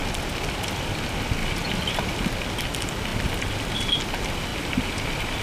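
Underwater ambient noise heard through a camera housing: a steady hiss with scattered faint crackling clicks, and a few short soft knocks, the loudest about four seconds in.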